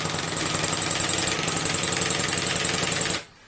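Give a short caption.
Cordless drill driving a homemade crank-and-slide whetstone sharpening jig.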